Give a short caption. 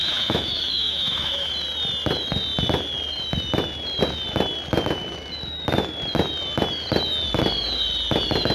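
Fireworks display: a continuous run of short whistles, each falling in pitch, overlapping one after another, over rapid sharp cracks and bangs.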